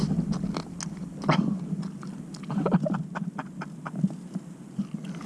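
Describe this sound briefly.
Long stainless-steel chopsticks clicking and scraping as they pick apart a grilled yellowtail collar on a plate, with scattered sharp ticks over a steady low hum.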